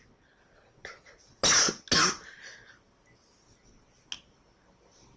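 A person coughing twice in quick succession close to the microphone, about half a second apart. A single faint click follows a couple of seconds later.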